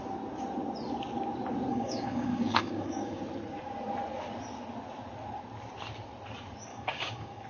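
Farm-field ambience: a steady high-pitched insect drone with several short falling bird chirps, and a few rustles and footsteps of someone walking through bitter gourd vines.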